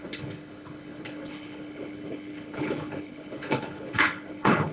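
Scattered light clicks and knocks of hard objects, with two much louder clattering knocks about half a second apart near the end, over a faint steady hum.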